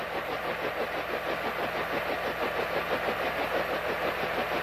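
Bell H-13 helicopter's piston engine running at idle on the ground with the main rotor turning slowly: a steady hum with a rapid, even pulse.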